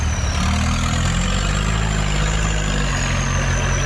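Off-road jeep's engine running at low revs as the jeep crawls past, with a little change in engine speed about half a second in. A thin high whine drifts slowly down in pitch above it.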